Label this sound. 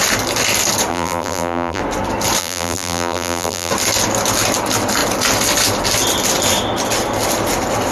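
plastic wrap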